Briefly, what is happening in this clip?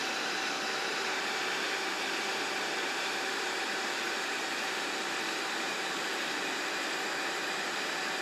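Power tool with dust extraction running steadily while its bit bores a row of holes in a plywood strip.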